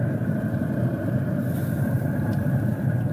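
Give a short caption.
Steady mechanical hum with several constant tones, like a fan or motor running without change.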